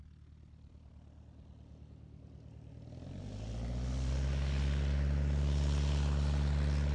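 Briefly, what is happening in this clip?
Van's RV-8 light aircraft's piston engine and propeller on a takeoff run: a steady distant drone.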